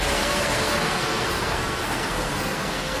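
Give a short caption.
Steady outdoor background noise: an even hiss with a low rumble, like distant street traffic.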